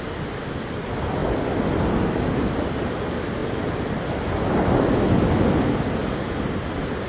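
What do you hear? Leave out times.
Thunderstorm ambience.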